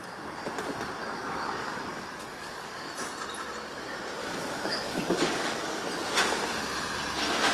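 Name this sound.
electric train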